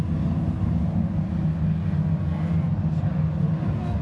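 Several Lightning Rods stock car engines running together around an oval track, a steady low drone.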